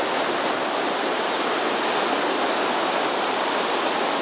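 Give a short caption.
White water rushing steadily over a river weir under a bridge.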